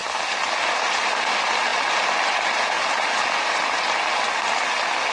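Audience applauding steadily, swelling quickly at the start and then holding even.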